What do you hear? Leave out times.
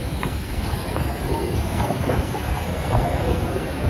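Manor-class 4-6-0 steam locomotive 7822 Foxcote Manor running past at close range, with steam hissing and the wheels clattering on the rails.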